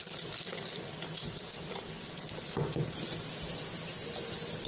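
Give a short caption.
Clear plastic shrink-wrap being picked at and peeled off a smartwatch box: crinkling and crackling.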